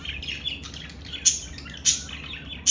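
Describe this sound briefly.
Budgerigars chattering with rapid, high chirps and squawks, with bursts of wing flapping.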